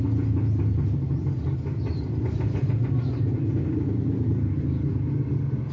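A loud, steady low motor rumble with a constant hum that does not change.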